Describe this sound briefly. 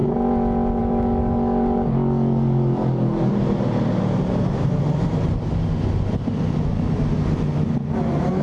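Sport motorcycle engines running at speed. The pitch holds with sudden jumps, sinks as the bikes slow.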